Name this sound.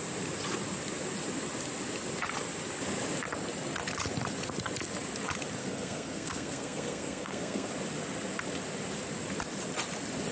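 stream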